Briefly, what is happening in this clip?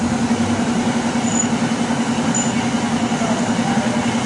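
Metal lathe turning a screw conveyor shaft: a steady motor hum and the even noise of the cut.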